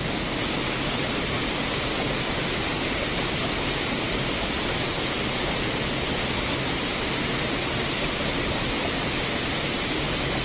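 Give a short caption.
Waterfall: water rushing steadily over rock cascades, one dense, unbroken rush.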